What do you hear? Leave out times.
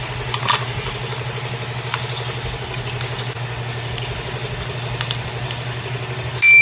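Glass oil dispenser bottle and its plastic flip-top lid being handled: small clicks and scrapes over a steady low hum.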